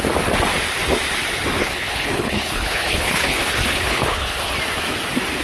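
Small waves washing up on a sandy beach, with wind buffeting the microphone in a gusty low rumble.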